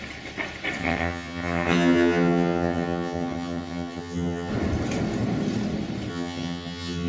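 Thunder over steady rain: crackling at first, then a sudden loud clap about one and a half seconds in that rolls into a long rumble, with further swells of rumbling later.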